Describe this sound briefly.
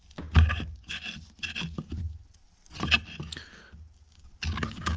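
A screwdriver scraping and levering at a stuck piston inside a metal motorcycle brake caliper, with the caliper knocking against a wooden board, in several short irregular bursts. The piston stays seized.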